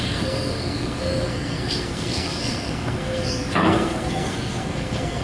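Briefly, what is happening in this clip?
Outdoor garden ambience.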